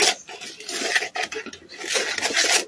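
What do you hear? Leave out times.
A utensil stirring and scraping creamed butter and sugar around a plastic mixing bowl by hand, in quick, irregular strokes.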